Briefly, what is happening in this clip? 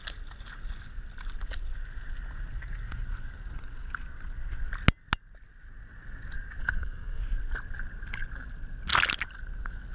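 Triton TR186 bass boat underway, with water rushing and slapping along the hull and a steady whine from its Mercury outboard, picked up through a GoPro's housing mounted low on the hull side.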